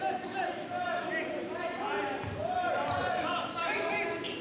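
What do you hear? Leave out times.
Basketball game play on a hardwood court in a large, echoing gym: the ball bouncing.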